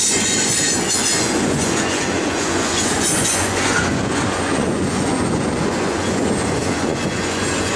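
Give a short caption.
Double-stack intermodal train's well cars rolling past close by: a steady rumble of steel wheels on rail, with high-pitched wheel squeal coming and going.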